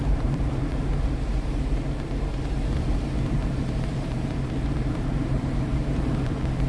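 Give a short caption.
Chevrolet Chevette DL driving, heard from inside its cabin: a steady low engine drone and road rumble.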